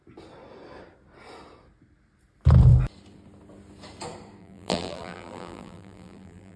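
Gym weights: two short breaths during a set of dumbbell raises, then a heavy thud about two and a half seconds in as weights hit the floor, followed two seconds later by a sharp metallic clank with a ringing tail from the cable machine's weight stack plates knocking together. A faint low steady hum runs underneath after the thud.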